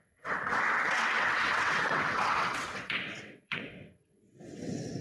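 Snooker balls and cue striking with sharp clicks, three of them about a second apart, over a broad hiss that fades out just after the last click.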